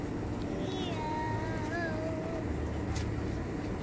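Steady low rumble of an airliner cabin, with faint voices in the background.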